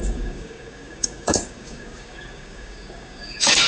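A few sparse, faint clicks of a computer keyboard being typed on, the sharpest about one and a half seconds in, with a short rustle near the end.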